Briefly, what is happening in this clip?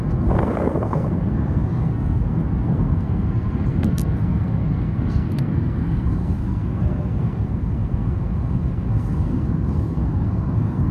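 Steady low roar of a Boeing 737-800 cabin on final approach: CFM56 engines and airflow over the lowered landing gear and extended flaps, heard from inside the cabin.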